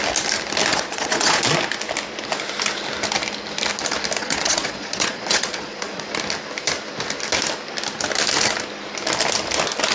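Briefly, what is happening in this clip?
Plastic anti-static bag around a graphics card crinkling and rustling in irregular crackles as hands handle it and pull it open.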